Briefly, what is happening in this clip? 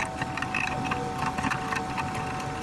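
Chestnuts roasting on a wire grill over charcoal.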